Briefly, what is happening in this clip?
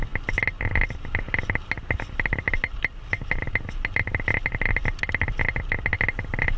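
GT Force X Expert full-suspension mountain bike riding downhill over dirt and gravel, picked up by its handlebar-mounted camera: steady tyre rumble with dense rattling and clicking from the bike over the rough ground, and a high buzz that swells and fades.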